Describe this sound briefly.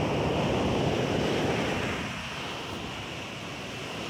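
Surf breaking on a sandy beach.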